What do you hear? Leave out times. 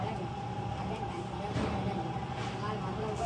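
Electric arc welding on the rim of a sheet-iron pan: the arc crackles and hisses in short bursts, about three of them, over a steady hum.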